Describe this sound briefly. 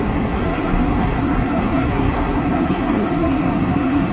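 Deutsche Bahn Intercity coaches rolling past close by. The rumble.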